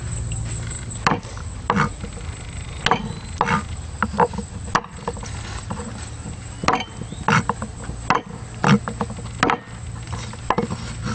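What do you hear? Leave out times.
Large knife chopping green vegetables on a round wooden chopping board.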